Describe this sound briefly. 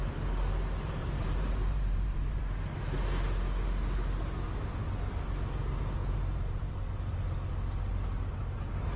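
Semi-truck engine running with a steady low drone.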